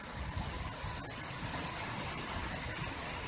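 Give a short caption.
Small birds chirping.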